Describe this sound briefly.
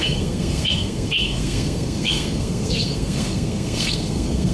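A small bird chirping.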